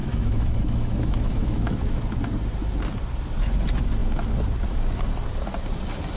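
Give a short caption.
Suzuki Jimny Sierra driving slowly on a gravel forest road: its engine runs with shifting pitch while the tyres crackle over loose stones and dirt. A high chirping repeats in short groups throughout.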